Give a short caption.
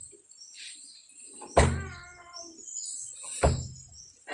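Rustling and snapping of grass, ferns and leafy branches as a person pushes through them and pulls at the plants.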